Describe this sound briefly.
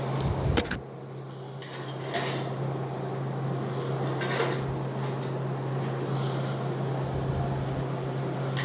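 Scattered metal clinks and knocks as a sheet-steel part and a MIG welding gun are handled on a steel welding table, over a steady low hum.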